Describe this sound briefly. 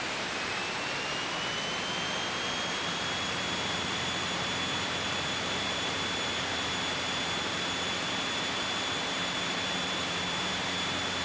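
Scottish Aviation Bulldog's piston engine and propeller at full takeoff power, heard from the cockpit as a steady hiss over a low drone.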